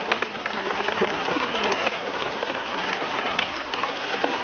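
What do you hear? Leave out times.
Thin plates of fresh lake ice breaking and sliding over one another as a floe is pushed ashore and stacks up: a loud, dense, continuous crackling and tinkling of countless small impacts.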